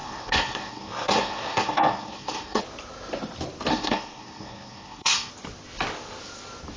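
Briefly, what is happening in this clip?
A series of irregular clicks and knocks.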